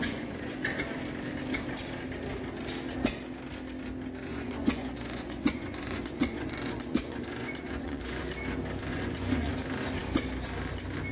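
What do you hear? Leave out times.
Hit-and-miss stationary gas engines running: a rapid, steady clatter of valve gear and igniter clicks over a low hum.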